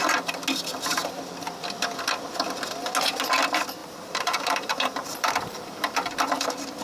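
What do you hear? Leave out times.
Hand ratchet wrench clicking in quick, uneven runs while loosening the bolts on the fuel filler pipe brackets.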